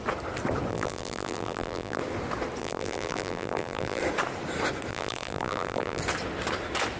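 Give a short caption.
Footsteps of a person running on a sandy dirt track: a run of quiet, short thuds.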